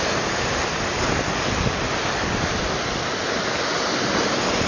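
Sea waves breaking and washing over shoreline rocks, with wind buffeting the microphone in irregular low gusts.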